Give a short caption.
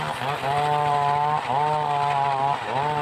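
Engine-driven homemade circular sawmill running under load as it cuts a log. The engine runs steadily while a higher saw whine keeps wavering up and down in pitch as the blade bites into the wood.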